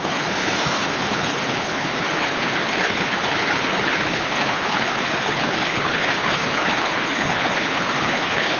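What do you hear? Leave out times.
Waterfall tumbling over rocks.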